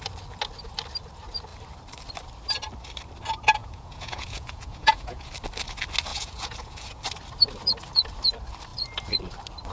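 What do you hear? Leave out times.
Hydraulic floor jack being pumped to lift a car, giving a scattering of light, irregular clicks.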